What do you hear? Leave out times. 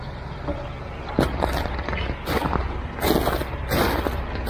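Concrete mixer truck's diesel engine running steadily, with short knocks and scrapes from hand tools on concrete. Later on, concrete is sliding down the truck's chute onto the mesh-reinforced pad form with a steady rushing sound.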